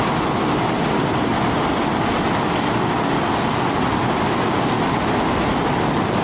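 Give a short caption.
High-pressure water gushing from a sheared fire hydrant, a steady rushing hiss.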